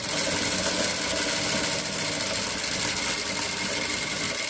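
Electric sewing machine stitching a straight seam through tulle, starting abruptly and running steadily at speed, then easing off near the end.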